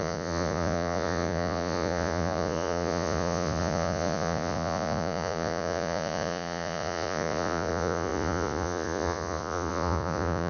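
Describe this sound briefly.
Several speedway motorcycles with 500 cc single-cylinder engines racing together at high revs. The pitch climbs.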